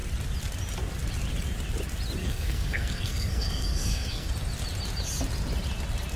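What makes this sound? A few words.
bird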